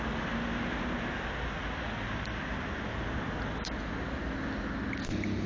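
Steady road traffic noise, with a low engine hum under it. Two sharp clicks about three and a half and five seconds in, the second the loudest.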